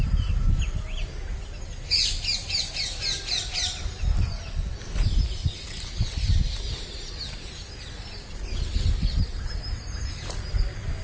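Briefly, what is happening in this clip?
Birds calling in rapid runs of high, quickly repeated chirps, in three long bouts. Bouts of low rumble come and go in between.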